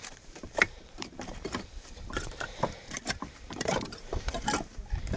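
Wind buffeting the microphone as a steady low rumble, with irregular clicks and knocks of footsteps on loose flat rocks.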